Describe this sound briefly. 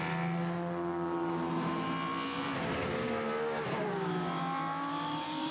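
A line of 1990s Super Touring race cars, with 2-litre racing engines, passing on the circuit.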